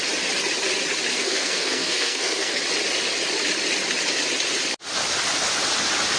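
Waterfall: a steady rush of water falling and running over rock, cutting out for an instant about four and a half seconds in.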